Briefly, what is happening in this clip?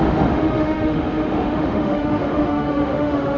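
A Moscow Metro 81-717/714 ('nomernoy') train pulls in along the platform with a steady rumble of wheels on rail. Its motor whine slowly drops in pitch as the train slows.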